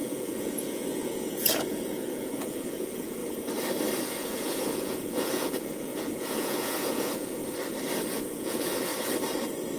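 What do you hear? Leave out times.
Handheld gas blowtorch burning steadily, its flame held on a pair of pruning scissors to disinfect them.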